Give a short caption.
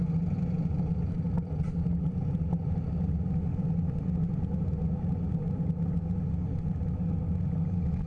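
Steady, loud wind rumble on the microphone of a bike-mounted camera while cycling along at an even pace.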